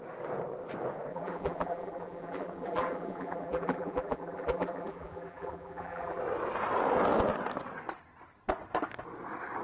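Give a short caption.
Skateboard run.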